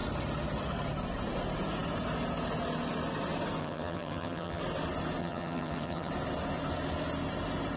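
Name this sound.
combine harvester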